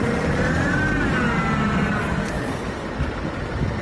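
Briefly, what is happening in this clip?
Jungheinrich TFG 435 LPG forklift engine running as the truck drives and turns.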